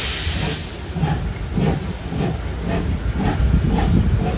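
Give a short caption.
Steam locomotive letting off steam.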